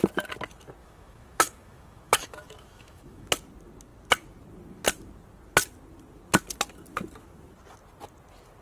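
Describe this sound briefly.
Survival Lilly APO-1 fixed-blade knife cutting and shaving a stick of wood on a tree stump.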